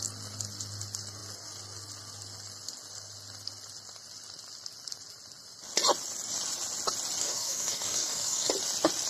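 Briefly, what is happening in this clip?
Onions, garlic and tomato sizzling in hot oil in a black iron kadhai, a steady hiss, with a metal spatula scraping and clicking against the pan as it stirs.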